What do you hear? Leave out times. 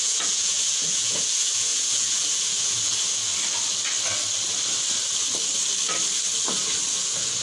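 Sliced tomatoes, onion and green chillies sizzling in hot oil in a metal karahi, stirred with a wooden spatula that scrapes and knocks against the pan now and then.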